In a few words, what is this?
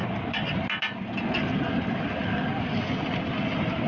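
cooking utensils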